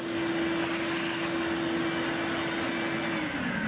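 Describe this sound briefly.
A high-speed electric motor running with a steady hum.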